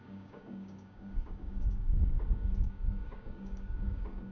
Strekkerweg, Amsterdam, Nederland - Wasted Sound Construction site
Noord-Holland, Nederland